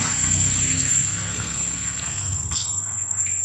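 Steady, high-pitched insect drone of crickets, with a low background rumble that fades out about two and a half seconds in.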